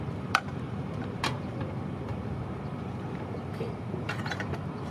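Cookware being handled: two sharp clanks about a second apart as a frying pan and its lid are moved and the pan is set on a portable gas stove, then a few softer taps, over a steady low background rumble.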